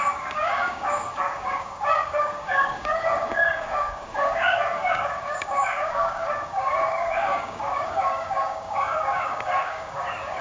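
A pack of beagles baying on a rabbit's trail, many hound voices overlapping without a break.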